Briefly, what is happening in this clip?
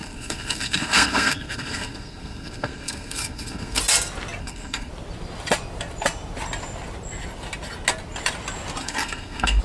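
Hatchet splitting kindling on a wooden chopping block.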